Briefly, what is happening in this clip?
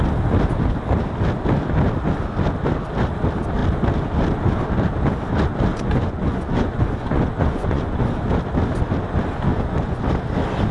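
Wind buffeting the microphone of a camera on a road bike moving at speed: a loud, steady rumble.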